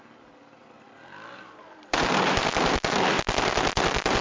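AK-47 assault rifle firing a long burst of automatic fire, starting about two seconds in and lasting about two and a half seconds, with a few brief breaks. The shots are very loud.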